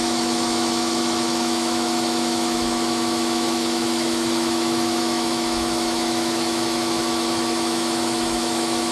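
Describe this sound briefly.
Surgical smoke evacuator running, its nozzle held at the treatment site: a steady airy rush of suction with a constant hum and a few steady higher tones beneath it.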